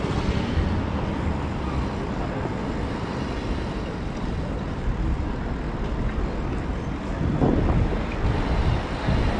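City-centre road traffic heard from a moving bicycle: a steady low rumble of passing motor vehicles, louder in stretches from about seven and a half seconds in.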